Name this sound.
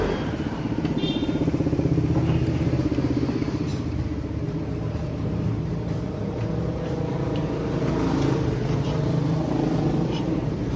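motorcycle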